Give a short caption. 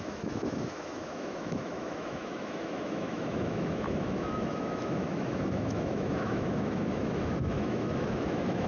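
Blizzard wind blowing steadily, with several gusts buffeting the microphone as low rumbles, and a few faint clicks.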